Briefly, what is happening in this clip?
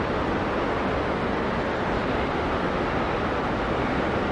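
A steady outdoor rush of distant city traffic and river, with some wind buffeting the microphone.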